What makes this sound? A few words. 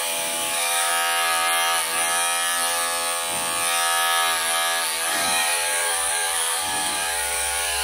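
pet clippers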